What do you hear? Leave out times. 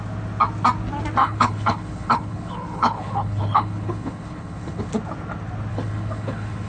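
Chickens clucking.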